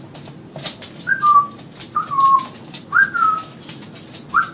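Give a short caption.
A dog making a string of short, high whines that each fall in pitch, ending in a longer stepped whine, like chattering. Soft clicks sound between them.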